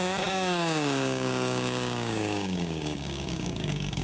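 Portable fire pump engine running at high revs, then falling in pitch over about two seconds and settling to a lower, steady speed as it is throttled back.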